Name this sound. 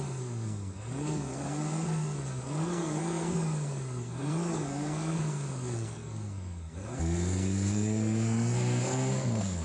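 car engine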